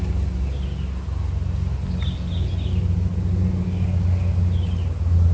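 A steady low rumble that grows louder about five seconds in, with short high bird chirps about four times.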